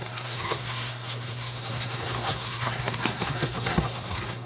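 White paper wrapping crinkling and rustling as it is pulled off a beard trimmer: a steady run of small crackles with a few sharper ones.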